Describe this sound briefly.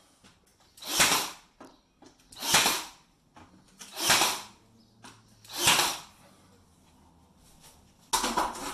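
Cordless pin nailer firing pins into a wooden batten, about six loud short shots.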